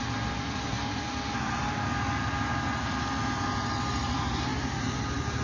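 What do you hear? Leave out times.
Concrete mixer pump machine running steadily, a constant mechanical drone with a whine.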